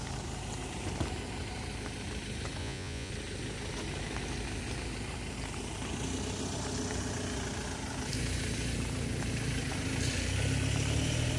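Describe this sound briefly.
A vehicle engine idling steadily.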